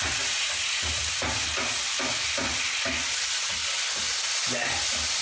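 Sausages and burgers sizzling in a frying pan, with a plastic spatula scraping and tapping against the pan as the meat is turned and stirred, a stroke about every half second.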